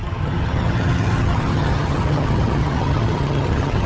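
Street traffic: cars and motorbikes driving past, a steady rumble of engines and tyres, with a heavier low engine rumble about a second in.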